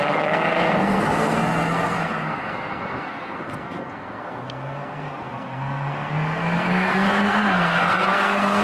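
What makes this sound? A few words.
car engine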